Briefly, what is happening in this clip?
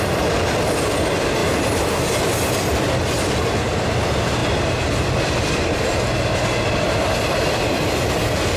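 Intermodal freight train cars loaded with containers and trailers rolling past at speed, a steady, unbroken rumble and clatter of steel wheels on the rails.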